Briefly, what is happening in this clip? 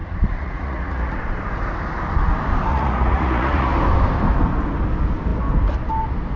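Silence for the first moment.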